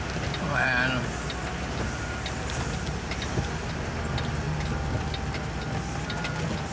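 Vehicle engine running with a steady low rumble, heard from inside the cab while creeping along in slow traffic. A brief voice sounds about half a second in.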